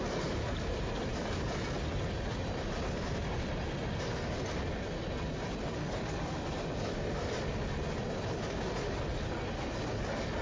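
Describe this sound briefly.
Empty coal train of steel gondola cars rolling past.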